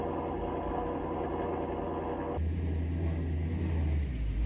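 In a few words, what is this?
car engine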